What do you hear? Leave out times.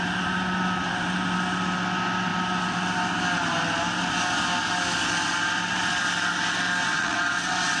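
Massey Ferguson tractor and JF-Tuhti V125 forage harvester-wagon running steadily under load as the pickup gathers a grass swath and the chopper-blower throws the chopped grass into the wagon. It makes a steady engine drone with high whining tones from the machinery.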